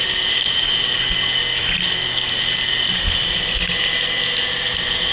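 Underwater sound picked up by a camera sitting on the seabed: a steady high hum with scattered faint clicks and a few soft low knocks.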